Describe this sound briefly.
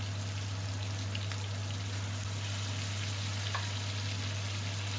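Onions, tomatoes, chilies and red bell peppers sizzling in hot oil in a stainless steel wok while being stirred with a wooden spatula, with a few sharp knocks of the spatula against the metal.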